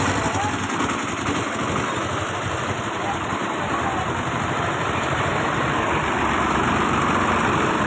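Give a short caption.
Motor vehicle engine running steadily, with road noise.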